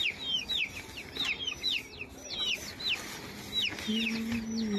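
Young chicks peeping, a rapid stream of short, high, downward-sliding peeps several times a second.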